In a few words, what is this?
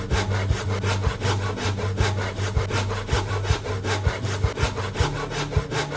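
hand saw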